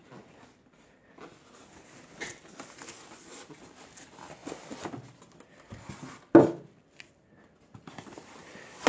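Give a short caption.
Hands rustling and pulling foam-sheet and plastic packing wrap off a new split air conditioner unit, with scattered crinkles and crackles.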